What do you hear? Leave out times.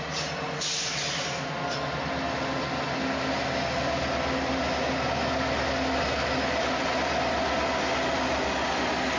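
Canadian Pacific diesel locomotives leading a freight train approach and pass close by, the engines running steadily and getting louder as they near.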